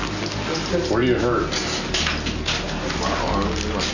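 Indistinct voices of people talking, mixed with rustling and handling noises.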